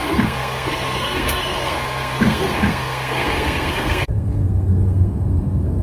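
FDM 3D printer at work: the stepper motors whine in short rising and falling sweeps as the print head moves, over a steady cooling-fan hum. About four seconds in, the sound cuts to a quieter low rumble of outdoor background.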